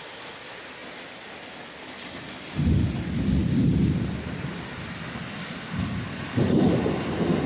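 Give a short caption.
Steady rain hissing.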